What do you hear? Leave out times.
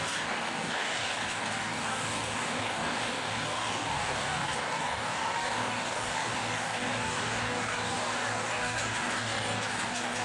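Logging truck's diesel engine running steadily with heavy road and mechanical noise.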